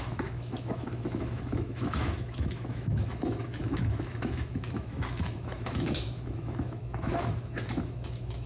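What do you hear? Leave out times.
Small hard clicks and clatter of makeup items, such as lipstick tubes, being handled and picked through.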